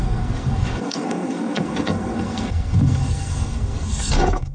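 Clicks and knocks from handling a Datsun 280Z's rear hatch and body, with one heavy thump about four seconds in.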